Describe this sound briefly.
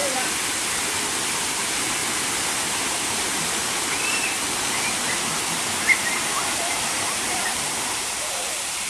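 Splash-pad water jets and a fountain pouring water, a steady hiss of spraying and falling water.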